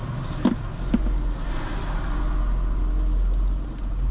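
Police car driving, heard from inside the cabin: a steady low engine and road rumble, with two short clicks about a second in.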